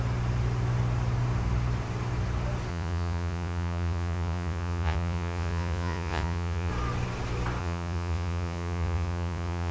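Steady low hum of aquarium equipment with the fizzing of a bubble curtain rising through the tank water, and two small clicks about four and a half and six seconds in.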